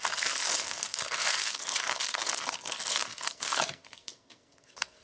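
Foil wrapper of an NBA Hoops trading card jumbo pack crinkling loudly as it is torn open by hand, for about four seconds, then only a few faint rustles and clicks.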